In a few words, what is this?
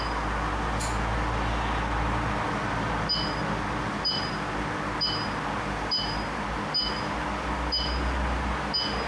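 electric fireplace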